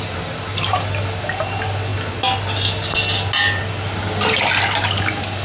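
Milk being scooped with a cup from a steel bowl and poured into a pan of boiling chai: faint splashing and pouring, with a few sharp clinks of the cup against the metal vessels.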